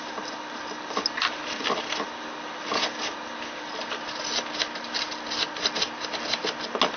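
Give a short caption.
Scattered clinks and knocks of metal engine parts (two-stroke crankcase halves and crankshaft) being handled and set down on a wooden workbench.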